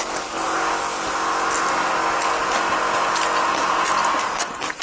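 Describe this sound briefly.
Crunchy bites and chewing of a crisp, vegetable-filled fried flatbread.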